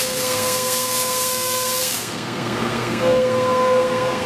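Tormach PCNC 770 mill fly-cutting aluminium with a Superfly fly cutter: a steady spindle whine under a hiss of cutting and mist coolant spray. The hiss cuts off about two seconds in, and the whine carries on, louder from about three seconds in.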